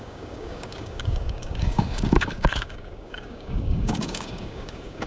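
Irregular knocks, clatter and low thumps from handling fishing tackle on a small boat, with a loud cluster of thumps about one and a half seconds in and another about three and a half seconds in.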